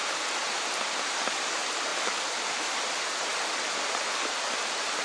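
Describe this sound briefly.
Rushing water of a rain-swollen, muddy stream in flood, a loud, steady rush.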